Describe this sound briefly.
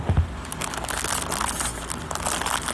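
A foil snack-chip bag crinkling and rustling as it is worked open with one hand.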